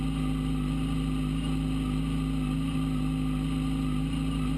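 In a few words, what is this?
car engine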